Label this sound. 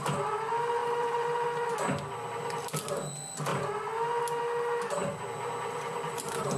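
shredder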